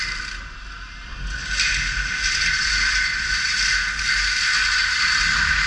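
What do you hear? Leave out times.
CAT 299D3 compact track loader working: its diesel engine and hydraulics run steadily with a constant high whine over a low rumble.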